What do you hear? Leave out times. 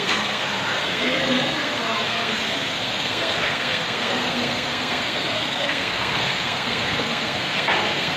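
Heavy rain falling steadily on a wet concrete yard, a constant hiss.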